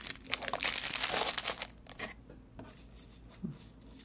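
Plastic and foil snack wrappers crinkling as the packages are put back into a cardboard box. The rustling is busiest in the first two seconds, with a few fainter rustles after.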